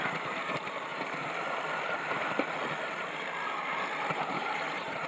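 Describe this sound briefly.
Homemade RC tracked vehicle driven by a Turnigy G32 brushless outrunner motor, running steadily as it churns through a mud puddle and onto grass, its motor, drive and tracks making a constant clattering noise.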